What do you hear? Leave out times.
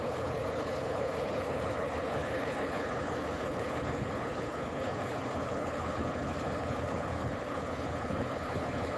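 PKP Intercity SU160 diesel locomotive running at close range, its diesel engine a steady, even drone with many tones.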